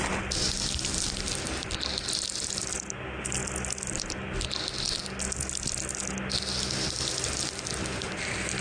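Wet crackling and squishing of mandarin orange segments being picked apart and peeled with tweezers, a close, juicy, water-like crackle with many small clicks.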